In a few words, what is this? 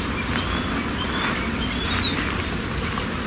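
bird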